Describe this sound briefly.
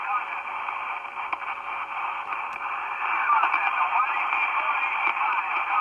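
Marko CB-747 CB radio's speaker playing faint, garbled voices from distant stations buried in steady hiss, the sound thin and narrow.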